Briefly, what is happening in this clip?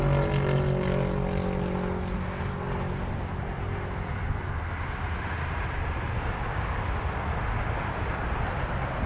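Steady freeway traffic on Highway 15.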